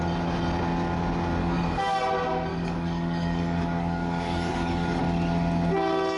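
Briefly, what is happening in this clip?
Diesel freight locomotive's horn blowing long blasts as it approaches a grade crossing.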